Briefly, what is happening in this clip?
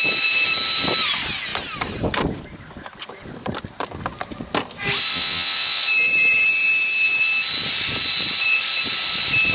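Scattered knocks and clicks.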